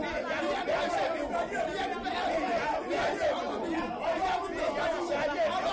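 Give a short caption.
A man and a woman praying aloud at the same time, their voices loud, continuous and overlapping, with room echo.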